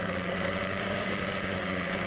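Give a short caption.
Blade 350 QX3 quadcopter's brushless motors and propellers whining steadily in flight, heard from the camera mounted on the drone. The pitch dips and rises a few times as the throttle changes.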